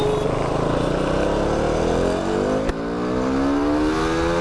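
Motorcycle engine accelerating as the bike pulls away: its pitch climbs, drops briefly with a click about three seconds in as the rider shifts gear, then climbs again, with a low wind rumble underneath.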